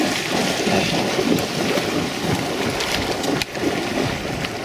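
Water sloshing and swishing with wind noise on the microphone, and a couple of sharp clicks near the end.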